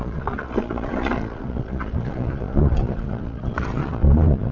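Rocky Mountain mountain bike riding fast down a stony dirt trail: tyre noise over dirt and stones, with the chain and frame rattling in many small clicks and knocks, and wind blowing over the action camera's microphone. Heavier thumps come about two and a half seconds in and again near the end as the bike hits bumps.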